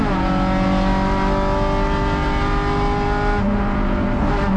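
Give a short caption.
Race car engine heard from inside the stripped, roll-caged cabin, accelerating hard.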